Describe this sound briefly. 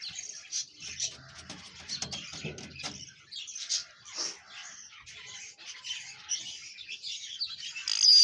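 Rose-ringed parakeets chirping: many short, high chirps, scattered and overlapping.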